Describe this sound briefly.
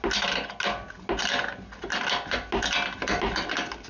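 Adjustable pliers clicking and clinking against a hex nut, washers and bolt as the nut on a wheel axle bolt is tightened.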